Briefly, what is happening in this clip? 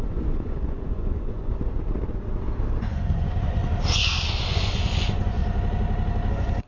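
Suzuki V-Strom motorcycle riding on tarmac, its engine and road noise heavily overlaid by wind rushing over the camera microphone.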